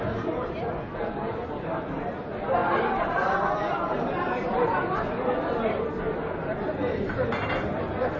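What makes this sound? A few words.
crowd chatter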